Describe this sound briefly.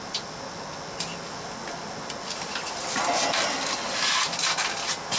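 Small sharp clicks of plastic from a car engine ECU wiring-harness connector being handled: two single clicks.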